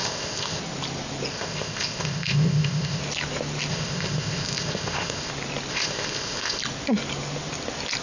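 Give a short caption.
Close-up eating sounds of a person chewing milkfish and rice: wet chewing with scattered sharp mouth clicks and smacks.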